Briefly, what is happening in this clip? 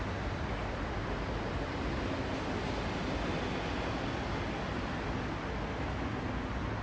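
Steady rushing outdoor noise with a low, unsteady rumble underneath, with no single sound standing out.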